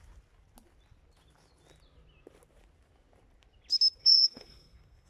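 Gundog whistle blown twice about three and a half seconds in: a short pip, then a slightly longer one, both loud, high and breathy, giving a whistle command to a working springer spaniel.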